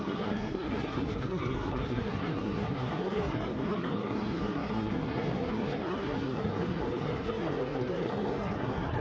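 Sport motorcycle engine pulling hard at high speed in a high gear, its pitch climbing slowly, with one break about half a second in, under heavy wind rush.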